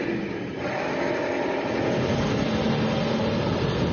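Suzuki Grand Vitara SUV's engine running steadily as the vehicle drives away over muddy ground.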